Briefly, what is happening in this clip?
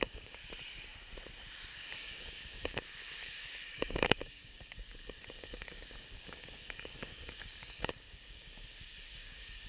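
A bicycle being ridden over road and concrete sidewalk, with a steady rumble and rattle.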